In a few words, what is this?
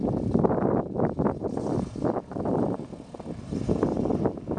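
truck engine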